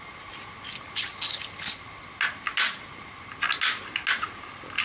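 Small metal parts of a 3.5mm jack socket clicking and tapping against each other and the tabletop as they are handled: a dozen or so sharp, light clicks, starting about a second in.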